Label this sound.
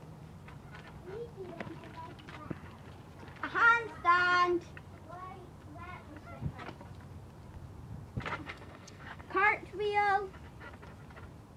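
voice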